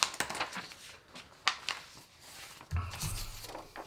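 Sheets of paper being handled and slid off a wooden desk: a run of crisp rustles and clicks. About three seconds in there is a low bump followed by a second or so of brushing.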